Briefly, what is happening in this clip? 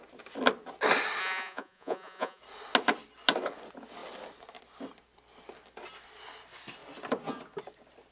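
Hand work on a steel parking brake cable and its clip at the lever bracket: scattered, irregular metallic clicks and clinks, a few of them sharp.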